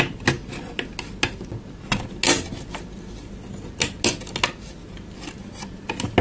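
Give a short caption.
Clicks, taps and scrapes of the hard plastic case and parts of a video cassette winder being pried apart with a screwdriver and a flat metal tool.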